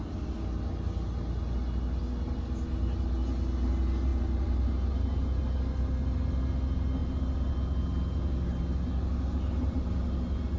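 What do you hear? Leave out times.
Bus engine and road noise heard from inside the cabin of a 2005 MAN 15.220 bus under way.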